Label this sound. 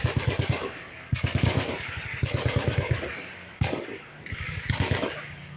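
gunfire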